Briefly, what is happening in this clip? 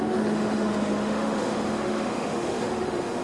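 Fendt 936 Vario tractor's six-cylinder diesel engine working under heavy load while pulling a deep plough.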